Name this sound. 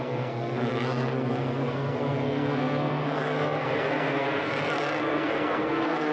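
race cars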